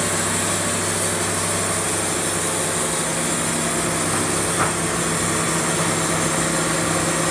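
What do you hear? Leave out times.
Wood-Mizer LT70 sawmill's engine running steadily at a constant speed, with a loud even hum and hiss that does not change.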